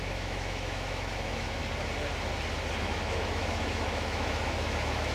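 Engine of a moored lake cruise boat idling: a steady low rumble with a fast, even beat, growing slightly louder.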